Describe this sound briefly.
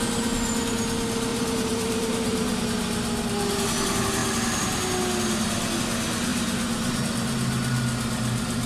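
Scania OmniCity articulated city bus heard from inside: the drivetrain whine falls away as the bus slows.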